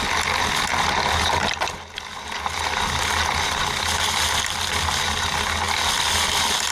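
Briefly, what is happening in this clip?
Mountain bike ridden over dry leaves and dirt, heard from low on the frame: steady tyre noise through the leaves with the chain and frame rattling over bumps.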